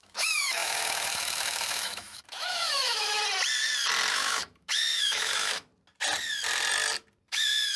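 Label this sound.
drill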